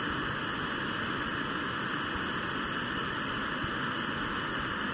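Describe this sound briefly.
Hot air rework gun blowing a steady hiss of air while reflowing solder on a metal standoff on a circuit board.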